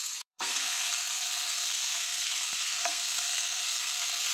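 Chunks of carrot, celery and garlic sautéing in a cast-iron pot with a steady sizzle, stirred with a wooden spoon, with a couple of light spoon ticks. The sound cuts out for a moment about half a second in, then resumes a little louder.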